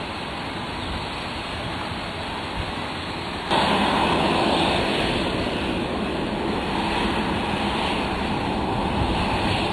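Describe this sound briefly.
Jet airliners' engines running on the runway, a steady rushing noise.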